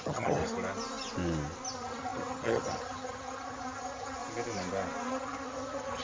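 Honeybees buzzing, a faint steady hum of wingbeats.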